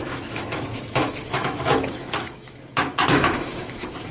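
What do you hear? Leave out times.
Screwdriver turning a screw in the front USB and audio port bracket of a steel PC case: irregular metallic clicks, scrapes and a few sharper clinks.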